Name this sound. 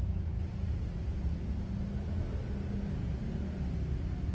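rumble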